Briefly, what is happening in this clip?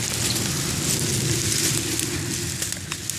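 Dry reed stems and brush rustling and crackling close to the microphone as they are pushed aside, with many small snaps and a low murmur underneath.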